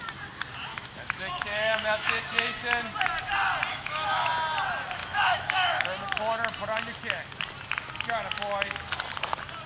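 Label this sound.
shouting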